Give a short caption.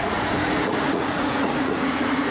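JR East E531 series electric train pulling out and running away.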